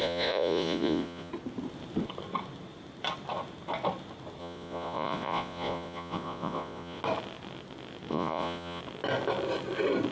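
Stainless steel camping pots and a perforated lid being handled: the lid lifted off, the nested pots taken apart and set down on a woven cloth, with scattered light metal clinks and scrapes and a few sharper knocks in the second half.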